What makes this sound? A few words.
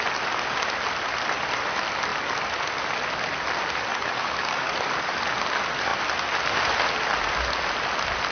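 applause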